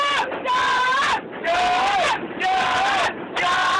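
A group of voices chanting loudly in drawn-out shouts, about one a second.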